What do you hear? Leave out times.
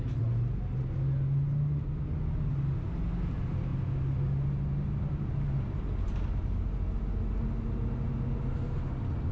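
Inside a moving MAZ-103 city bus: the engine running with steady road and tyre noise.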